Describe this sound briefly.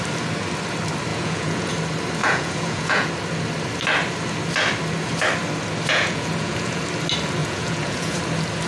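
Chicken and vegetable tajine simmering in an earthenware tagine with a steady sizzle.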